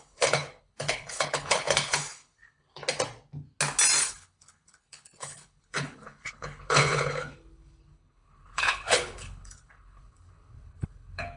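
Repeated metallic clinks and clatter as the whistle weight is lifted off a pressure cooker and the lid is worked free and opened, with a steel ladle knocking on the pot. The knocks come in quick clusters for about ten seconds, then thin out to a single clink near the end.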